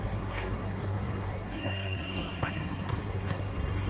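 Steady low rumble of outdoor background noise with faint background voices, and a couple of light clicks about three seconds in.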